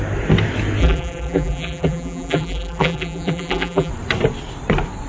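Footsteps at an even walking pace, about two steps a second, with a low hum that fades out after the first couple of seconds.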